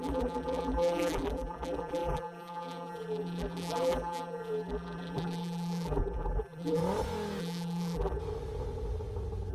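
Ford Focus RS Mk2's turbocharged 2.5-litre five-cylinder engine revving through a Milltek exhaust with the car standing still. It gives three quick blips of the throttle about three seconds apart, and each time the revs fall slowly back toward idle. A few sharp cracks from the exhaust come around the first two blips.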